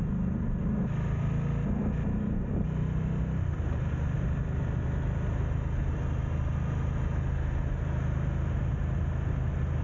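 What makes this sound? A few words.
motorcycle engine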